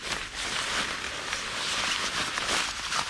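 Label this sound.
weigh sling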